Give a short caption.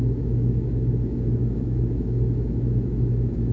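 A Miller packaged air-conditioning unit running, heard through a house register: a steady low hum with a rumbling rush of air, unchanging throughout.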